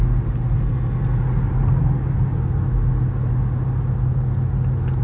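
Steady road and tyre noise inside the cabin of a moving 2022 Tesla Model 3, an electric car, so there is no engine sound, over a constant low hum. A faint single click sounds about four and a half seconds in.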